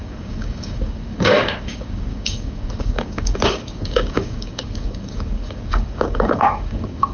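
Light plastic clicks and handling noises as hands work a squeeze tube and twist the cap off a small plastic bottle: a brief rustle about one and a half seconds in, a few sharp clicks, and a cluster of clicks near the end.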